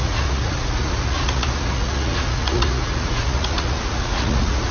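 Computer mouse button clicks, a dozen or so at irregular intervals, as line endpoints are placed while sketching. A steady low hum runs underneath.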